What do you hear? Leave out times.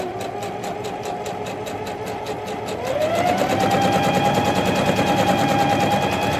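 Electric domestic sewing machine sewing a long gathering stitch along a fabric edge.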